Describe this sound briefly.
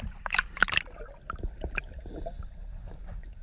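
Sea water sloshing and gurgling around a waterproof camera bobbing at the surface and dipping under, with irregular knocks and splashes throughout.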